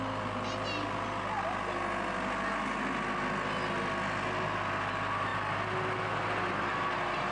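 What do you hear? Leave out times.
Many children's voices calling and chattering at once over a steady low hum.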